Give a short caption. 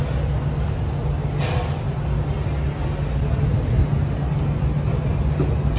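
Steady low rumble and hum of a busy indoor hall.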